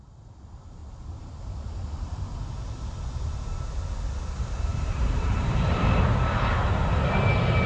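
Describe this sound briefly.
Twin-engine jet airliner flying low toward and over the listener.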